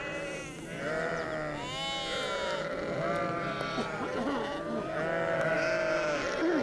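A flock of sheep bleating, many calls overlapping without a break.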